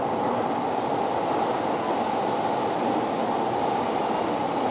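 A train running at a station platform: a loud, steady rumble and hiss, with faint high whines over it from about two seconds in.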